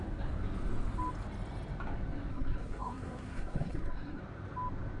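Hemodialysis machine with its peristaltic blood pump turning, giving a short high beep three times, about two seconds apart, over a low uneven rumble.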